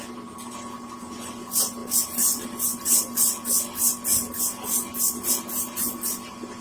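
Hand trigger spray bottle squirting the polishing wheel in a quick run of about fifteen short hissing sprays, three or four a second, starting about one and a half seconds in. Under it runs the steady hum of the running bull wheel machine.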